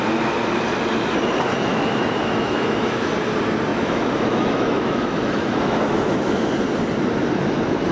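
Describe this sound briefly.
New York City subway train pulling out of an underground station and running past: a steady rumble of wheels on rail with a few short high whines.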